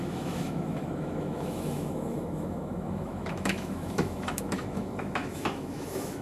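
A cluster of sharp clicks and knocks, about three and a half to five and a half seconds in, from a wooden cabin door being handled and opened, over a steady low hum.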